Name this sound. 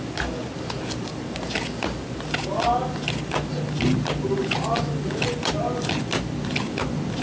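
trading cards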